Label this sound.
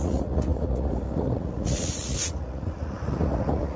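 gas hiss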